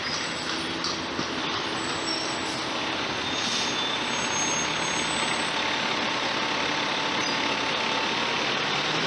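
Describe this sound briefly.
Road traffic passing close by: cars and trucks driving past with a steady rush of engine and tyre noise.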